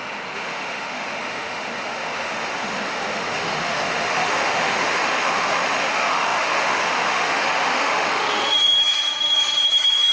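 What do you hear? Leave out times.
SBB Re 421 electric locomotive approaching and passing close by, its running noise growing steadily louder.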